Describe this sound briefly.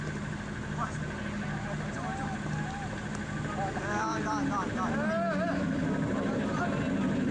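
Players' voices calling out across a cricket field over a steady mechanical hum.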